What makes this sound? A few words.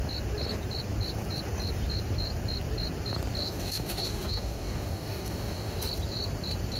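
cricket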